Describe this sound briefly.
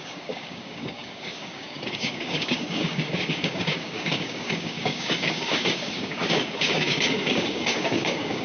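High Speed Train running at speed, heard from a coach window.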